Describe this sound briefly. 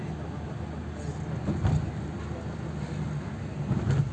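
Steady engine and road noise of a moving car heard from inside the cabin.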